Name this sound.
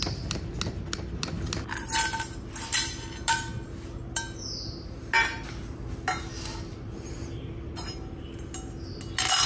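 gas torch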